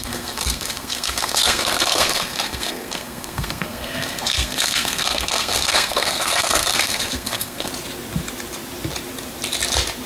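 Foil trading-card pack wrappers crinkling and tearing as packs are opened and the cards handled, in soft irregular rustles with quiet gaps.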